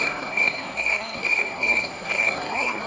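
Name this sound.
cricket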